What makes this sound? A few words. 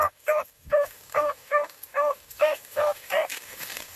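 dog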